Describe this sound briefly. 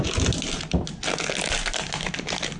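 Plastic packaging crinkling and crackling as it is handled, in two bouts.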